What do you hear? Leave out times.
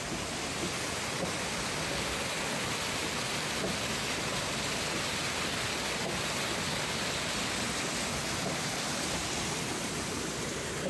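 Water rushing steadily down a stone mill channel and wooden flume.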